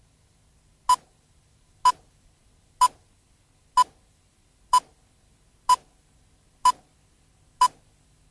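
Countdown leader beeps: nine short, identical high beeps, about one a second, one for each number of the count.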